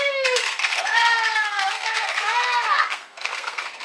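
A ripcord launcher zips as a Beyblade top is launched, then the top spins and rattles against the plastic stadium in a dense run of clicks and scrapes. Two drawn-out, high, rising-and-falling vocal sounds come over it.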